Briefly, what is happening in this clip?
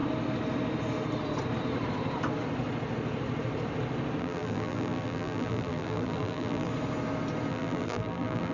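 John Deere 5075E tractor's diesel engine running steadily under load while its front loader digs and dumps dirt.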